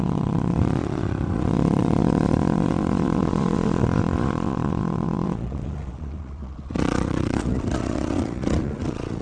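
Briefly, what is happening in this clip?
Off-road vehicle engine running on a gravel trail under changing throttle, its pitch rising and falling.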